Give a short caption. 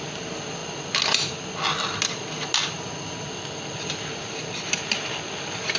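Butane blowtorch hissing steadily as it melts lead, tin and bismuth together in a quartz crucible. Several sharp clinks of metal against the crucible sound at intervals, about seven in all.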